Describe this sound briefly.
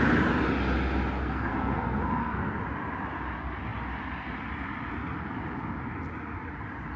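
A vehicle passing by.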